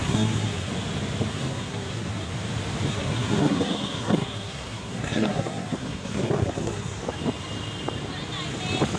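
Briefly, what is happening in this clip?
Steady traffic noise from a congested city road.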